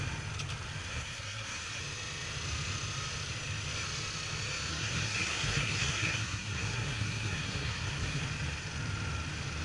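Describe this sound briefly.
Honda XR250 Tornado's single-cylinder four-stroke engine running as the motorcycle is ridden over a sandy track.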